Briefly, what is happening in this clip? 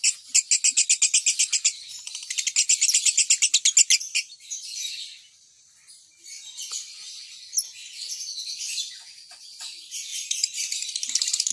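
Caged lovebirds chattering.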